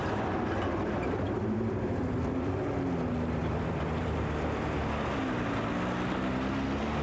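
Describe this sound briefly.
A motor vehicle engine running, its pitch rising and falling slowly as the engine speeds up and slows down.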